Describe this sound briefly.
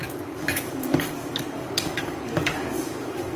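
A hand kneading raw chicken pieces in a wet chilli-and-soy marinade in a plastic bowl: soft squelching with many irregular small clicks and taps.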